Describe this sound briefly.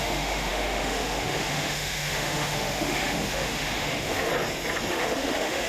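Dirt bike riding, its engine mostly covered by a steady rush of wind over the microphone.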